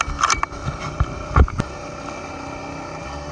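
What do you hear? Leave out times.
Small motorized watercraft running steadily on open water with a low hum, water rushing and splashing past. A few sharp knocks.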